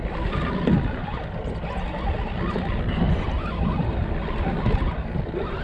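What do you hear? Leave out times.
Wind on the microphone and water noise, with scattered small ticks and knocks, as a spinning reel is cranked to bring a hooked fish up from the bottom.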